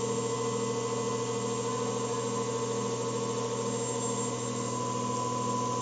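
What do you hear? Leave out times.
Common-rail injector test bench running steadily, its motor-driven high-pressure pump humming with a few held tones, during the static leak test of a Bosch common-rail injector.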